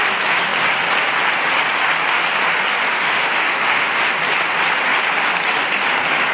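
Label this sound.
applause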